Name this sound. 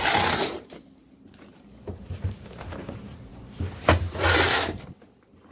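snow shovel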